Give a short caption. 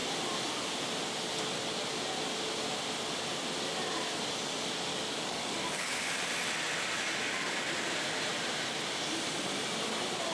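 Steady hiss from a JR 185 series electric train standing at the platform, mixed with station background noise.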